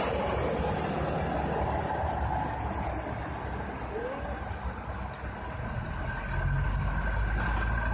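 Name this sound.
dump truck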